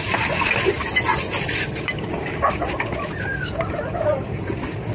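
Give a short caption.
Pork cutlets being breaded by hand on ceramic plates: scattered light clinks and taps against the plates.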